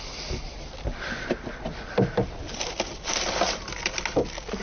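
Water lapping against a small boat's hull, with irregular light knocks and a brief rustle a little past halfway as fishing tackle and bait are handled on deck.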